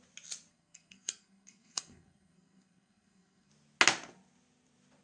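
A few light clicks, then one sharp, louder knock about four seconds in, in a small room.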